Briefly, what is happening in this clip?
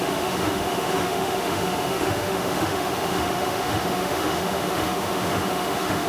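Hoover WDYN 11746 PG8 washer-dryer spinning its empty drum on the 1400 rpm spin cycle, driven by its inverter motor, heard with the top panel removed. It makes a steady hum and whine with several held tones and an even rush that stays level throughout.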